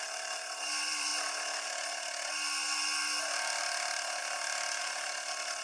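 Metal lathe running steadily while a turning tool cuts the flats off a brass nut, bringing it round: a constant machine sound with several steady tones over the hiss of the cut.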